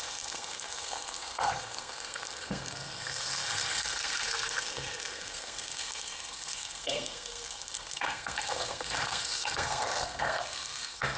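A steel ladle stirring a simmering curry in an earthenware pot, knocking against the pot several times, over a steady frying sizzle as tamarind water is added to the sautéed vegetables.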